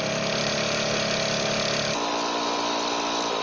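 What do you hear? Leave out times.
Homemade wooden buckwheat thresher belt-driven by a Kentavr 1081D diesel walk-behind tractor, running steadily with a mechanical whine as sheaves are fed through.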